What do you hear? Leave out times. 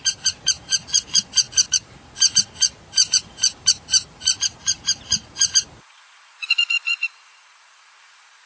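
Lapwing calls.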